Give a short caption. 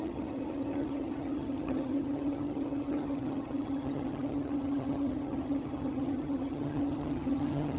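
DFW Skylink automated people mover (Bombardier Innovia APM 200) running along its concrete guideway, heard from inside the car: a steady whine over the rumble of its rubber tyres.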